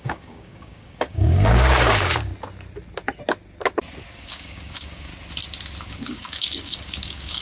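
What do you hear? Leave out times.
Plastic crackling and popping as a car tyre rolls over and crushes pop-it toys.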